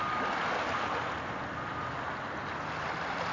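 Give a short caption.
Sea surf washing onto a shore.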